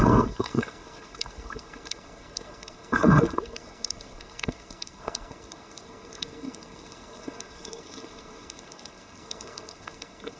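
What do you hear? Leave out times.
Underwater sound picked up by a camera in a waterproof housing while snorkeling.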